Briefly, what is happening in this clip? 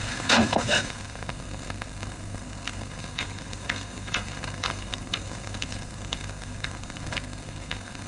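A run of irregular sharp knocks and clicks.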